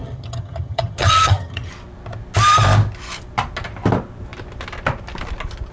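Small electric screwdriver running in two short bursts, about a second and a half apart, driving the screws of a laptop's memory access door back in. Light clicks and taps of handling the laptop come between them.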